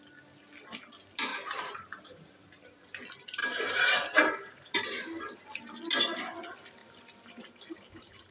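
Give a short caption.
Water poured and splashed in a pot in several short gushes.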